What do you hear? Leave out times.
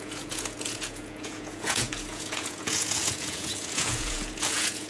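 Plastic shrink-wrap crinkling and tearing as it is peeled off a sealed box of trading cards.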